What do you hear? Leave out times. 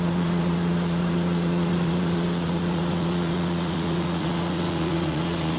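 A steady, machine-like hum over a broad hiss.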